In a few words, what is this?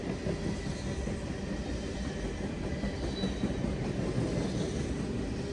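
freight train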